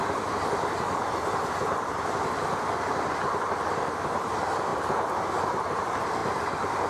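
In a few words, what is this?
train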